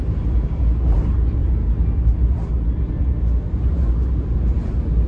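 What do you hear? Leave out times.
Steady low rumble of engine and road noise inside the cabin of a moving Suzuki Every kei van.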